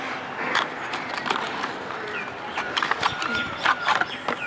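Small cardboard box being opened by hand: scattered taps, scrapes and clicks of stiff cardboard flaps and lid.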